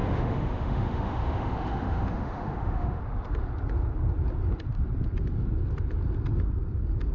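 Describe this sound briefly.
Steady road and traffic noise heard from a moving bike, with wind rumbling on the microphone.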